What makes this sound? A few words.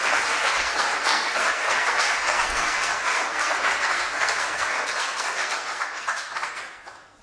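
audience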